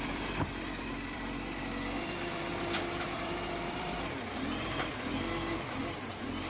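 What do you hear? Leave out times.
Iveco side-loader garbage truck running at the kerb while its hydraulic arm lifts and tips wheelie bins into the body. The engine drones steadily, with a rising hydraulic whine as the arm works and sharp knocks as bins hit the hopper.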